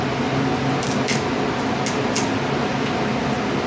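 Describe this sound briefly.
Snow crab leg shells being cracked and snapped apart by hand: a string of short, sharp cracks, several of them in quick pairs. A steady room hum runs underneath.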